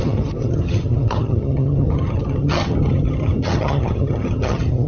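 Scissors cutting paper, a series of separate snips a second or so apart.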